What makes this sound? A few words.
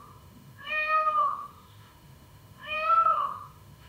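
cat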